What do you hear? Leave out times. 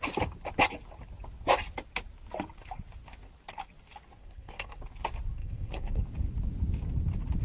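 Scattered sharp clicks and knocks from handling the fishing line and a freshly caught squid in a small boat, over a low steady rumble.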